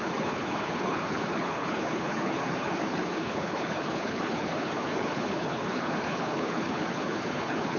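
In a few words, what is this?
jet aircraft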